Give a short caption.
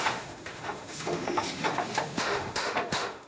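Irregular hammer strikes and knocks on metal.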